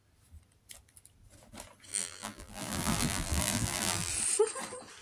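A kitten scrambling through a fabric cat tunnel: the tunnel's fabric rustles with soft thumps of paws for about three seconds, starting about one and a half seconds in after a few faint clicks.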